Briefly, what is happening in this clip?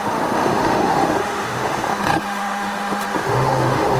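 A knife being hand-sanded with sandpaper.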